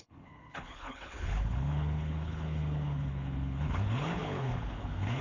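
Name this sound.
car engine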